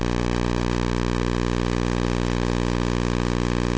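Steady electrical hum, a low buzz with a stack of even overtones that holds unchanged throughout, over a faint hiss.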